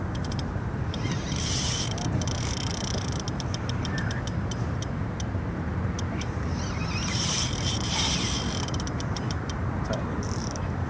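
Spinning reel's drag clicking and buzzing in short spurts, three times, as a big striped bass takes line, over a steady low background rumble.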